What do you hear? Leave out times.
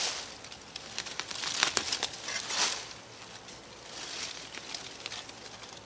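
Small short-handled spade digging into leaf-littered forest soil: a few separate scraping, crackling strokes through dry leaves and earth.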